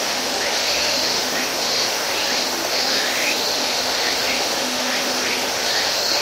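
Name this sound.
insects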